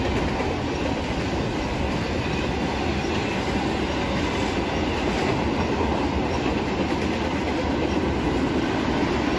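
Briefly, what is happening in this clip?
Double-stack container freight train rolling past at steady speed: a continuous rumble of steel wheels on rail from the passing well cars.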